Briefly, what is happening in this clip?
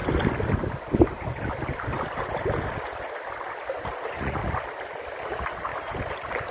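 Shallow river water rippling and running over a stony bed.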